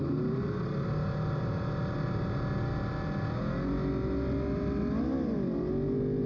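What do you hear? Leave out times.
Aprilia sport bike engine, heard onboard, idling steadily.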